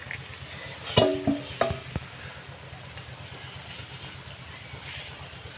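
Steel bowl used as a pan lid clanks and rings against the metal karai a few times as it is lifted off, about half a second in. After that, fish masala sizzles steadily and quietly in the pan.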